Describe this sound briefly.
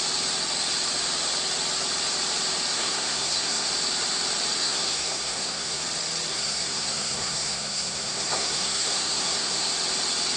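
Sawmill log-handling machinery running steadily: a loud, high hiss with a squeal in it and a low hum underneath.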